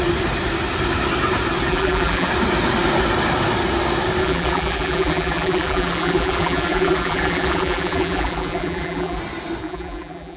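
Freight train of open box wagons running through at speed: a steady rumble and clatter of wheels on rails with a steady hum running through it. The sound dies away in the last couple of seconds as the end of the train passes.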